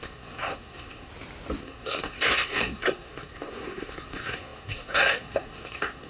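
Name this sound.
scissors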